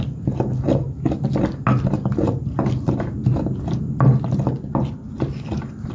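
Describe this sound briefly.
Stone pestle (tejolote) pounding and grinding green chiles in a volcanic-stone molcajete.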